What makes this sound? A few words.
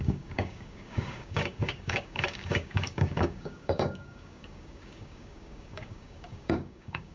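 dishes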